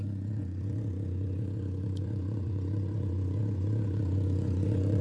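Triumph Trident 660's three-cylinder engine idling steadily through a short aftermarket exhaust, slowly getting a little louder toward the end.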